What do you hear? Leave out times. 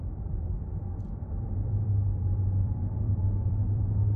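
Car engine drone and road noise heard from inside the cabin while driving.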